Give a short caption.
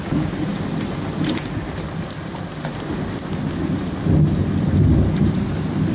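Heavy hail shower: a dense steady hiss of hail and rain peppered with sharp clicks of hailstones striking the window and sill.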